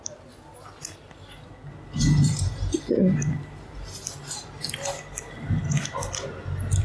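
A cotton cloth rustling and being handled as it is unwrapped from a pressed block of homemade paneer, which is then lifted by hand: a few small clicks at first, then soft rubbing and low bumps from about two seconds in.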